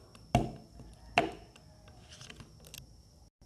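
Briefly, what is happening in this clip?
Hands handling a small plastic handheld fan and its battery.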